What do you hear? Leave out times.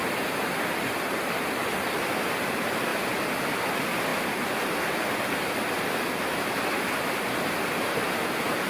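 Steady rushing water, like the constant pour of an aviary waterfall into a pond, unbroken and even in level.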